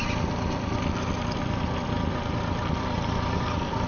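Honda 30 hp four-stroke outboard motor running steadily over a constant hiss.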